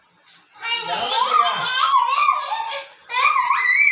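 A young child's high-pitched voice calling out in two drawn-out stretches, the second rising in pitch near the end.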